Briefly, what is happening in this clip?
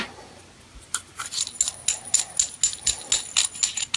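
Billet aluminum hood-pin latch parts clinking and clicking against each other as they are handled.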